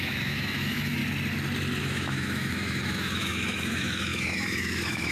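An engine running steadily, with a higher whine that falls in pitch near the end.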